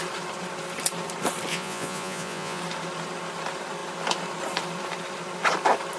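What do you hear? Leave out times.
Adidas 4ATHLTS duffel bag being handled, with zippers drawn in short scratchy runs and its fabric and straps rustling.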